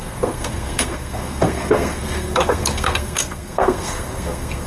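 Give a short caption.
Wrench clinking on a go-kart reverse cable's jam nut and fitting as it is tightened.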